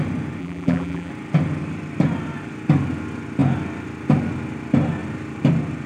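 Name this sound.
drum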